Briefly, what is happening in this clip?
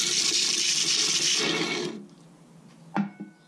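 A 12-inch Harbor Freight disc sander grinding a block of wood pressed against its spinning abrasive disc.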